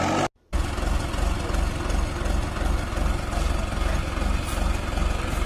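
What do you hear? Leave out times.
Tractor diesel engine sound.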